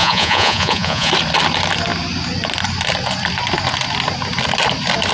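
Light crinkling and scattered small clicks of a plastic packet being handled and opened by hand.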